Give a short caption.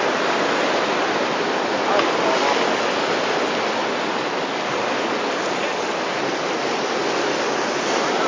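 Ocean surf washing steadily at an inlet.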